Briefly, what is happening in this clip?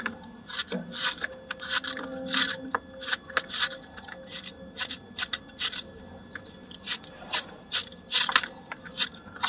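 Kitchen knife slicing through a hand-held head of raw green cabbage, shredding it.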